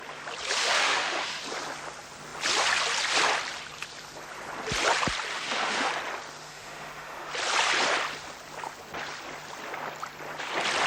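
Wet fishing net being hauled and flung through shallow water on a tidal mudflat: water sloshing and splashing in swells that come about every two to three seconds, with a low steady hum underneath and a couple of soft knocks about halfway.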